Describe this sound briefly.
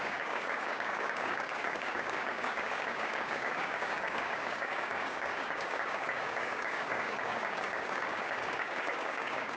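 Audience applauding.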